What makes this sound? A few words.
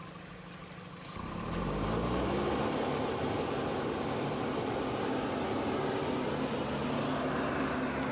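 backhoe engine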